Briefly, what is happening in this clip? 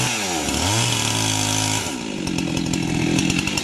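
Husqvarna two-stroke chainsaw cutting into the base of a boxelder trunk.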